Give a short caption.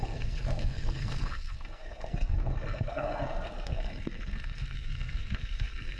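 Muffled underwater noise from a submerged camera: water sloshing and bubbling around the microphone with a low rumble and irregular small knocks.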